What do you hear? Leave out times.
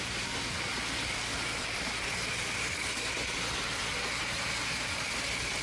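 LEGO 9-volt train motor whirring steadily as the motorised Hogwarts Express runs on plastic track, swelling louder several times as it goes round.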